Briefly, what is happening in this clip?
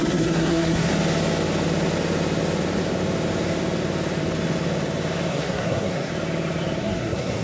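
Heavy diesel engine of a multi-axle mobile crane running at low speed as the crane grinds past close by, a steady, loud engine note.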